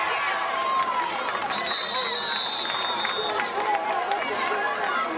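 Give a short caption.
Crowd of spectators at a stadium, many voices talking and shouting over one another at a steady level, with a few brief high steady tones cutting through.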